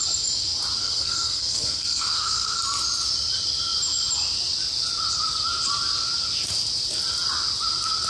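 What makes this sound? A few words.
bird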